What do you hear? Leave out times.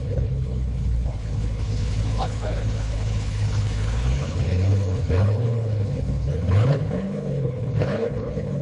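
A 2006 Chevrolet Corvette's 6.0 L LS2 V8 through a true dual exhaust with an H-pipe and Flowmaster Super 10 mufflers, heard at the quad tips.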